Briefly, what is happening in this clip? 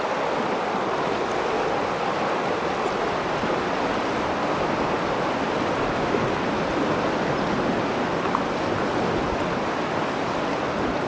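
Steady rush of fast-moving water from a tsunami surge flowing through a tidal estuary, with wind gusting on the microphone.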